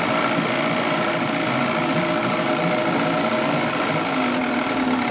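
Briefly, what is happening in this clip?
Two-stroke outboard motor running with its cowling off.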